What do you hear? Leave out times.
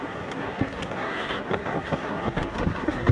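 Wind buffeting the camera microphone: a steady rush of noise with frequent rustles, clicks and knocks.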